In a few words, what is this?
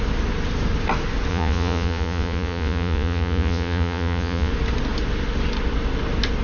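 car suspension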